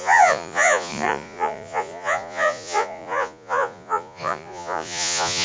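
A very young puppy crying: about a dozen short, high-pitched whimpers, each rising and then falling in pitch, at two to three a second. The cries stop about four and a half seconds in, and a soft hiss follows.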